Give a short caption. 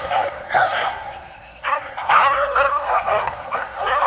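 A pack of young beagles baying on a rabbit's trail: many dogs giving tongue at once in a constant chorus of short, overlapping yelps and bawls that swells and fades.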